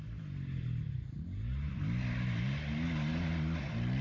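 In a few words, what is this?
dirt bike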